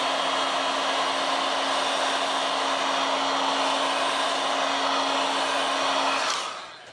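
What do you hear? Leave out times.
Hot-air gun blowing steadily with a constant fan hum, heating a phone's back cover to soften its old adhesive.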